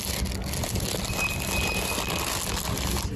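Paper rustling and crinkling as a brown paper takeaway bag and the paper wrapper of a sandwich are handled. The crinkling goes on almost without a break and stops shortly before the end.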